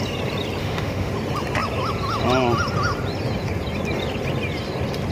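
A bird calling briefly, a quick series of up-and-down notes about two seconds in, over a steady low outdoor hum.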